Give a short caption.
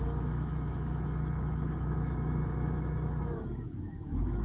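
Boom truck engine running under the load of the UNIC crane's hydraulics.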